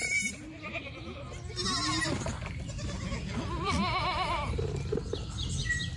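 Goats bleating in a herd, several separate calls with a wavering, quavering pitch.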